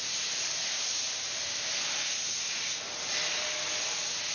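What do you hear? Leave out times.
Pet grooming blow dryer running.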